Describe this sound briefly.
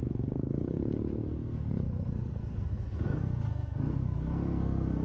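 Motorcycle engine running at low speed over a rough dirt road, with clattering knocks as the bike rides over bumps.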